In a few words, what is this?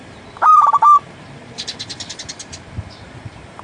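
zebra dove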